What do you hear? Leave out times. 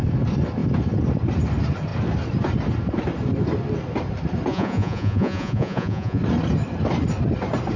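Passenger train coach running on the rails: a steady low rumble with the clickety-clack of the wheels and frequent sharp clicks.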